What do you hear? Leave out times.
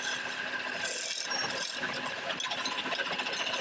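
A hand-held turning tool cutting into a wooden blank spinning on a lathe: a continuous scraping, shaving hiss over the lathe's steady hum, broken by a few brief dips.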